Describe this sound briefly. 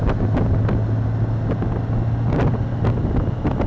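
Touring motorcycle riding at a steady cruise: a constant low engine hum under heavy wind buffeting on the microphone, with frequent gusty crackles.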